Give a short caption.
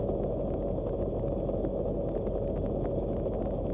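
Steady engine and road noise inside a truck cab driving at highway speed on concrete pavement: a constant low drone with a steady hum on top.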